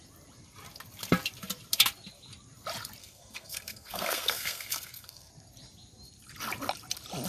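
Hands splashing and squelching in shallow muddy water while groping in the mud for fish, with scattered splashes and a sharp knock about a second in. The splashing grows busier near the end.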